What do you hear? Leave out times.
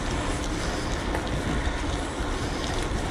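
Wind rushing over an action camera's microphone and tyre noise from an electric bike riding along a road, with a faint steady hum.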